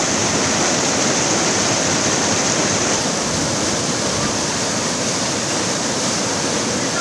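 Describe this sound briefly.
Fast-flowing muddy floodwater rushing and churning, a steady dense noise of moving water.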